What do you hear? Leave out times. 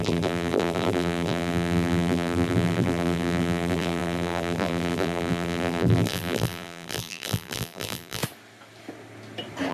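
Woodworking shop sounds: repeated knocks and clicks of hand work on pine boards.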